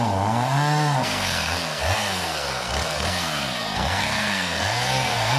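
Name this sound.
chainsaw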